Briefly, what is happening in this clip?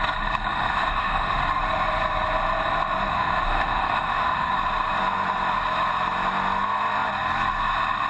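Winged dirt-track modified race car's engine running hard at racing speed, heard from inside the open cockpit; a loud, continuous drone whose pitch rises and falls a little as the car goes round the track.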